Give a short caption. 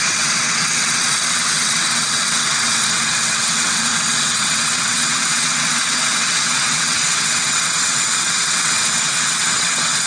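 Turbomeca Astazou XIVH turboshaft of an SA342J Gazelle helicopter running on the ground after a compressor wash, with the main rotor turning slowly: a steady high turbine whine over a rushing noise.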